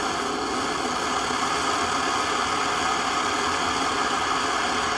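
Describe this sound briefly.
Russian Primus PT-2 petrol stove burning steadily at full main combustion, a smooth, even rushing of the burner flame with no sputtering. It is quiet for a petrol burner.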